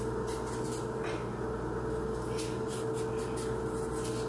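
A kitchen knife cutting a bell pepper held in the hand: a few faint crisp cuts scattered through, over a steady hum.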